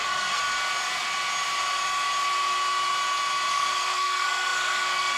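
Bauer cordless belt sander running with a steady whine, then switched off near the end, its pitch falling as the motor winds down.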